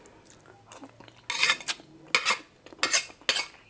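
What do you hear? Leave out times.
Metal spoon clinking and scraping against a plate during eating, in many short, irregular sharp clicks.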